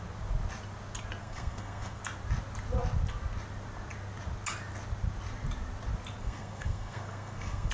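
A person chewing and smacking on a mouthful of fish cake, making irregular wet clicks and smacks over a low steady hum.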